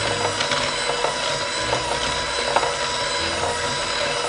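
Electric hand mixer running steadily on low speed, its beaters churning cold, crumbly vegan butter and coconut sugar in a ceramic bowl, with a scatter of clicks and knocks from the beaters and clumps against the bowl.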